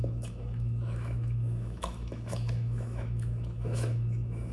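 A person biting and chewing crunchy scorched rice (dokot), with scattered crisp crunches, over a steady low hum.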